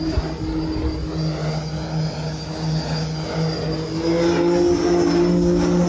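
StinGR electric motor and 28x13 Falcon propeller of a 104-inch Extreme Flight Laser RC plane in flight: a steady propeller drone that grows much louder about four seconds in as the plane comes close.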